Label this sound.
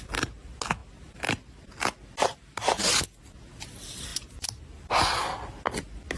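paper handling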